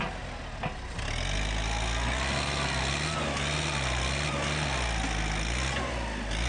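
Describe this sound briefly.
Farm tractor engine running under load while its front dozer blade pushes soil, the engine note rising and falling.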